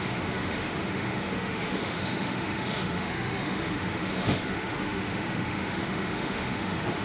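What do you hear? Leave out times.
Steady hum and hiss of a convenience store's background machinery, with a few brief clicks and taps of wooden chopsticks against a paper noodle cup during eating.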